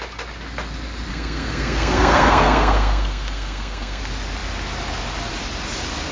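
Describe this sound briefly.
Street traffic.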